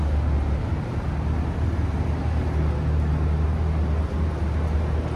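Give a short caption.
Street traffic noise dominated by a steady low engine hum from a nearby motor vehicle.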